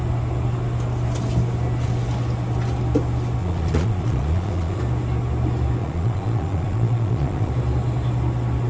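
A steady low hum with a few faint light clicks, and a slight pulsing in the hum in the second half.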